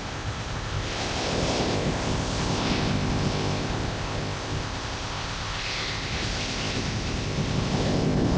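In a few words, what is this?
ocean waves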